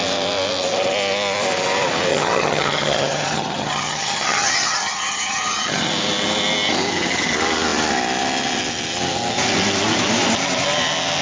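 Small Piaggio scooter engines buzzing and revving up and down as scooters ride a dirt track, with several engines heard at once.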